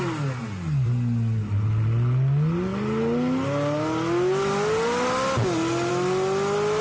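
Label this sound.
car exhaust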